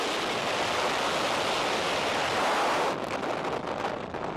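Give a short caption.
Wind rushing over the camera microphone during a skydive.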